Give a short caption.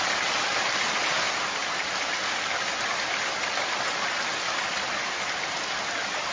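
Steady rain falling on spruce trees, an even hiss of drops on needles and branches.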